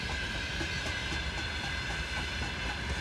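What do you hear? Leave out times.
Open freight gondola wagons of a long train rolling steadily past: a deep rumble of wheels on the rails, with clickety-clack of wheelsets over the rail joints and a steady high ringing from the wheels and rails.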